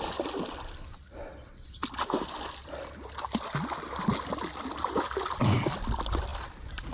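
A hooked fish thrashing at the surface of shallow water as it is played in to the bank, with irregular splashes throughout.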